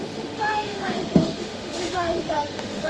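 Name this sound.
water splash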